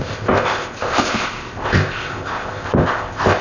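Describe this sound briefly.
Large kitchen knife cutting beef on a wooden table: irregular sharp knocks of the blade on the board, with a few longer scrapes as it slices through the meat.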